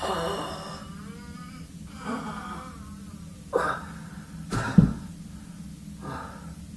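A man groaning and whimpering in strained, broken cries, with two sharp gasps about four and five seconds in, the second the loudest. These are acted sounds of pain during a werewolf transformation.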